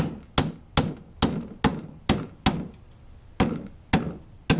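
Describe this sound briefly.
Staple gun driving staples through screen mesh into a wooden hive bottom-board frame.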